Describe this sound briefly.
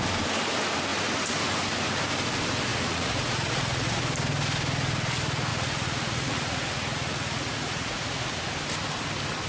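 Steady hiss of light rain falling.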